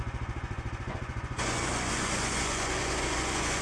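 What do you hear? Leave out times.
A small engine runs steadily.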